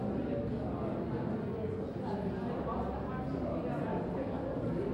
Mitte, Kassel, Deutschland - Kassel, museum Fridericanium, art audience
Inside the museum Fridericianium on the first floor during the documenta 13. The sound of the art audience in the crowded hall.
soundmap d - social ambiences, art places and topographic field recordings
Kassel, Germany, September 2012